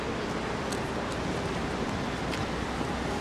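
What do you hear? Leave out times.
Steady hiss of rain and wet city street traffic, with a brief high-pitched squeal.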